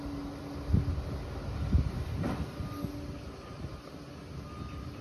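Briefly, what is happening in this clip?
Liebherr 746 crawler dozer's diesel engine running steadily as it works.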